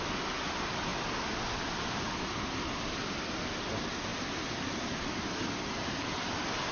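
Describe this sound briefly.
Steady rushing of a small waterfall pouring over rocks.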